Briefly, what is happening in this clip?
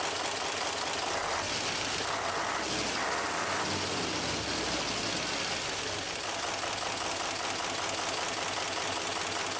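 Isuzu 10PD1 V10 diesel engine running steadily at idle.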